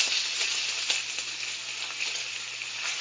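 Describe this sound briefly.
Food frying in a hot pan.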